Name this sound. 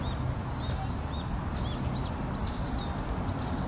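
bird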